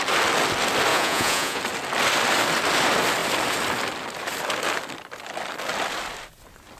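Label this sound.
tarp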